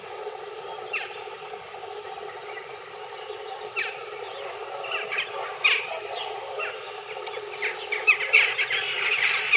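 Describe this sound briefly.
Birds calling.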